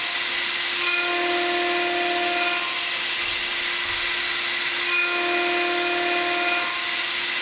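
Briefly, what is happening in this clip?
An abrasive wheel grinding a rotating steel workpiece on a grinding machine, with a steady high hiss.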